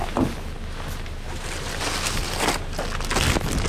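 Footsteps and handling knocks and rustles from carrying plastic grocery bags, coming at irregular moments over a steady low rumble.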